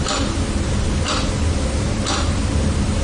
5min-kleinerRaum-lauteUhr
5 minutes in a small room within a load clock is ticking. Somewhere in the middle there is a soft crack.
watch, ticking, indoor, quiet, clock